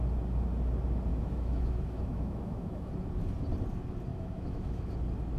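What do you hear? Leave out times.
MAN NÜ 280 city bus with a ZF automatic gearbox, running under way with a steady low rumble.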